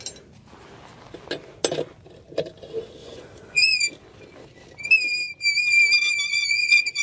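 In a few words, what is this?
hand tools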